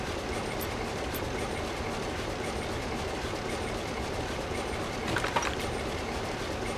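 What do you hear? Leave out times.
Steady vehicle running noise.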